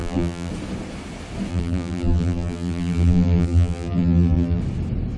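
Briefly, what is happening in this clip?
Rumbling thunder over a steady hiss of rain, swelling and ebbing.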